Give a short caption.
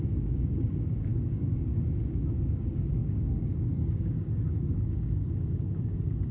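Cabin noise of a Boeing 777-300ER on landing: a steady low rumble of engines and airflow over the wing with full flaps set.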